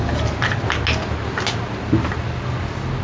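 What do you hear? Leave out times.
Scattered light clicks and metal taps of hand tools handled against the stand mixer's metal head and gear.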